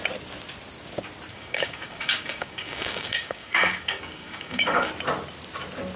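Scattered clicks, taps and clinks from a brass ball valve and pipe fittings being handled and offered up to the threaded pipe.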